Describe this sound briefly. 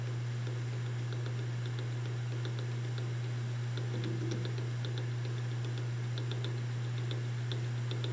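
WD Caviar Black 7200 rpm hard drive spinning with a steady hum, with a few faint head seek clicks.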